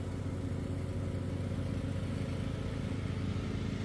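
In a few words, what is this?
lawn mower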